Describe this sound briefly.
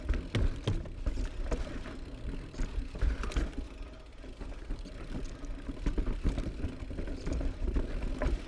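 2018 Norco Range full-suspension mountain bike descending rocky slickrock: tyres rumbling over stone and the bike rattling and clattering, with a few sharp knocks over ledges.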